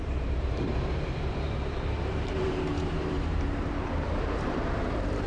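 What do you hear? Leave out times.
Low, steady rumble of a motor vehicle engine running close by, with a few faint clinks of a spoon against a bowl.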